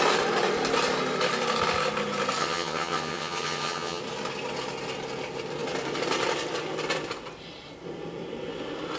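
Radio-controlled Tamiya Scania R620 model truck with a snowplough driving away, its steady motor sound fading with distance and dropping off about seven seconds in.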